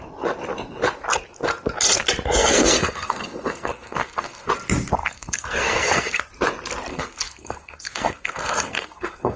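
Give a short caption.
Close-miked eating sounds: wet chewing and lip smacks throughout.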